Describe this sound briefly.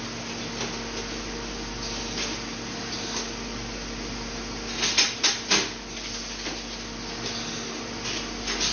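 Steelco VS6/2 steam sterilizer running a test cycle.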